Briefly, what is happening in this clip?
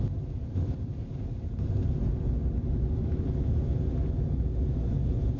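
Steady low rumble of jet engines and airflow inside the cabin of a Bombardier CRJ900 regional jet on its descent.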